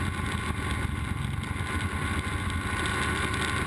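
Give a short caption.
Light helicopter's engine and rotor noise heard from inside the cockpit during takeoff and climb, steady and loud.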